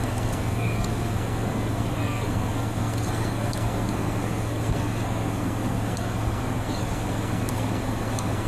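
A few short mewing calls of gulls over a steady low hum that runs throughout, with faint scattered clicks.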